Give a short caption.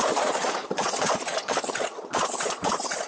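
Rapid police gunfire heard through a body camera's microphone.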